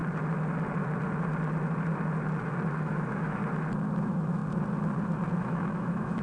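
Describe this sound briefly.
A steady low mechanical drone.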